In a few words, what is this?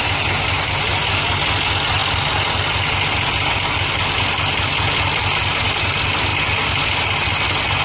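tractor engine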